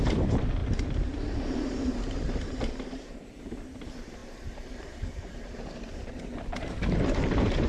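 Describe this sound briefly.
Mountain bike running fast down a dirt trail: a steady rush of tyre rumble, bike rattle and wind buffeting the camera microphone.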